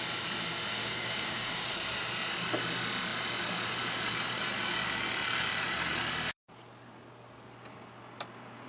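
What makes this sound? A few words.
electric motor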